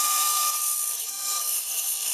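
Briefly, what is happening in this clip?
Bench belt sander running with a steady whine while a wooden knife handle is pressed against the moving belt again and again.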